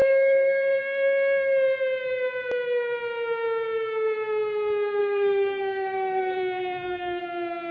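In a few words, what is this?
siren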